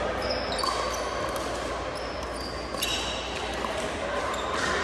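Pickleball rally on an indoor hardwood court: a few sharp pops of paddles striking the plastic ball, with short high squeaks of sneakers on the court between them, in a reverberant gym.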